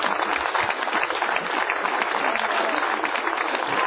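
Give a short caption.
Crowd applauding, a dense, steady clapping with no break.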